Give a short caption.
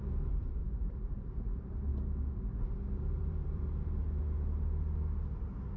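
Steady low rumble of a car being driven, engine and tyre noise together.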